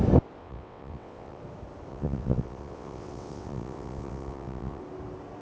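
Wind rumbling on the microphone on an open beach, with a faint steady hum joining about halfway through.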